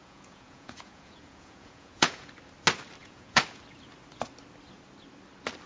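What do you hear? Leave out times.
Sharp slaps of a foam pool noodle being smacked down.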